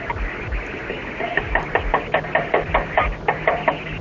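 Rapid, uneven knocking on a front door, heard through a doorbell camera's microphone: a fast run of about fifteen knocks starting about one and a half seconds in.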